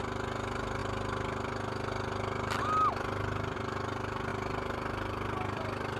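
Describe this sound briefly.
Engine of a motorized outrigger boat (bangka) running steadily under way at sea, with water rushing along the hull.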